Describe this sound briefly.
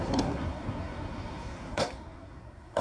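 Machete blade chopping into a log.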